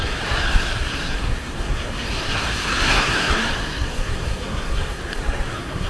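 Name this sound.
surf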